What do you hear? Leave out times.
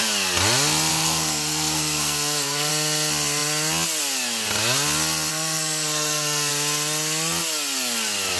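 Echo CS-500VL two-stroke chainsaw running hard and cutting firewood.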